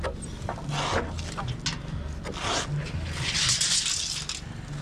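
Rubbing and scraping from hands and a tape measure on wood framing, with scattered light clicks and a louder hissing scrape about three seconds in, over a low steady hum.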